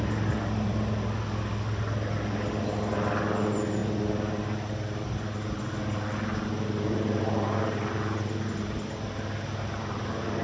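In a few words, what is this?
engine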